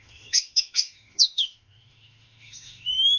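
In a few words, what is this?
magpie-robin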